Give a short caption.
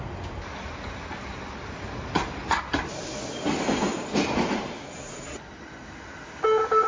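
Toronto subway trains running and passing, heard in several short recordings cut one after another.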